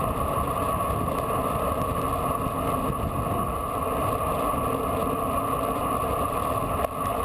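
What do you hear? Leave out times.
Steady rush of wind over a bike-mounted camera's microphone while descending a mountain road on a bicycle.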